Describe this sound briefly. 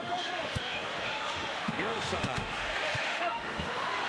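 Basketball game sound on a hardwood arena court: a ball bouncing several times and sneakers squeaking, over a steady crowd murmur.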